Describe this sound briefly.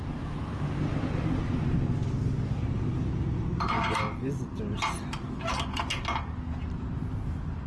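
Steady low rumble of an idling semi-truck diesel engine.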